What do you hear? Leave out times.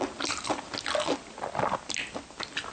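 Crunchy bites into a fried, sugar-coated Korean corn dog with a sausage filling, and chewing, picked up close by a clip-on microphone.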